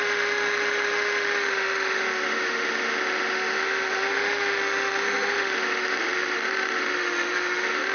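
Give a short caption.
ZMR 250 racing quadcopter's brushless motors and propellers whining, heard close up from the craft itself. The pitch wavers and dips several times as the throttle changes.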